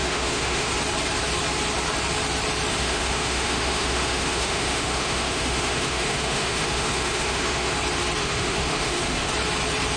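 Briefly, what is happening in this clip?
Hydraulic power pack of a motor stator splitting machine, its electric motor and pump running steadily with a constant hum and whine while the hand levers drive the cutters through a stator.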